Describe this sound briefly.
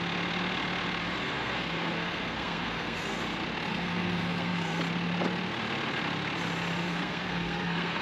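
Terex 760 backhoe loader's diesel engine running steadily as the machine drives down a trailer's steel ramps, with several sharp metal clanks along the way.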